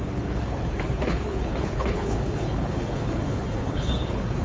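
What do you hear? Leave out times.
Steady low rumble of road traffic.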